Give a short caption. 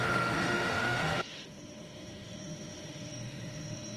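HO scale model trains running on the layout.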